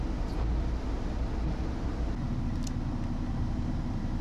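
Steady low rumble of a diesel railcar running along the line, heard from inside the passenger cabin.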